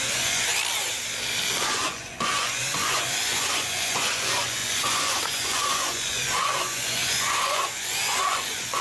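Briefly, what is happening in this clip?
Handheld drill fitted with a paddle mixer, stirring a thick grey cement mix in a bucket.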